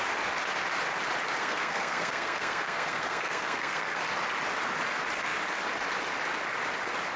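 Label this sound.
applause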